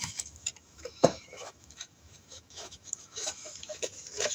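Cardstock being handled and pressed into place: scattered light taps and soft rustles, the sharpest tap about a second in.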